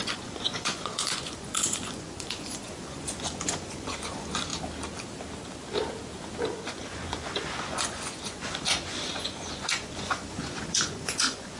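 Close-miked chewing of shrimp from a seafood boil in butter sauce, with irregular wet mouth clicks and lip smacks scattered through; a few sharper smacks near the end as fingers are licked.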